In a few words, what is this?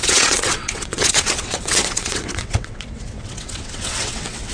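card pack wrapper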